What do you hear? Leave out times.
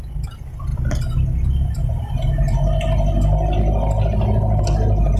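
Unladen Mitsubishi Canter light truck's diesel engine running on the move, heard from inside the cab, with many sharp knocks and rattles as it travels a rough road.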